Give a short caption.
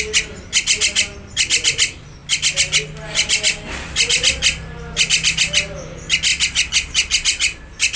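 Myna nestling begging for food.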